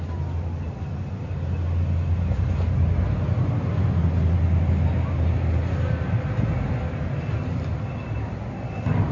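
A steady low engine rumble of a vehicle, growing louder about two seconds in and easing off near the end.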